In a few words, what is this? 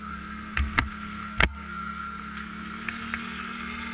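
ATV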